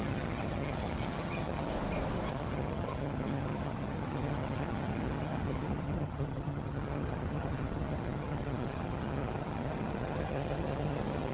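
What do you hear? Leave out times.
Steady highway driving noise from a moving car: a continuous rumble of tyres on the road mixed with wind, as other cars and a box truck pass alongside.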